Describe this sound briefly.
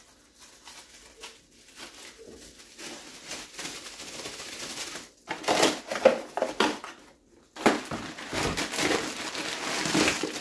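Plastic packaging crinkling and rustling as an item is unwrapped from a bubble-wrap sleeve.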